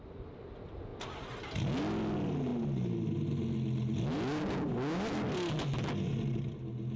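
A supercharged Lamborghini Huracán's V10 cold-starting: the starter cranks for almost two seconds, then the engine catches with a loud flare of revs. It settles, takes a couple of quick throttle blips, and drops to a steadier idle near the end.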